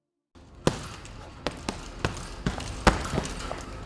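Punches landing on a heavy bag: about eight sharp thuds at an uneven pace, the loudest about three seconds in, over a steady low background noise. The first half second is silent.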